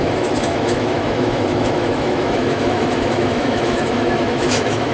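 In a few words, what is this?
screwdriver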